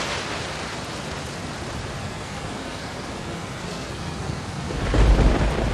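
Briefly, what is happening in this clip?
Steady rain with thunder.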